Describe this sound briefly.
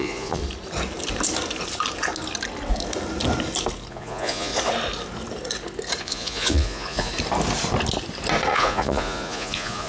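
Close-miked eating sounds: wet chewing, smacking and slurping of spicy instant noodles and fried chicken, in short irregular bursts with occasional clicks.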